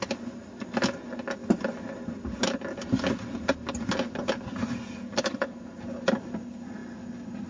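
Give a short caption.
Steady hum of a small fan motor heard from inside a simulated spacesuit helmet, most likely the suit's ventilation fan.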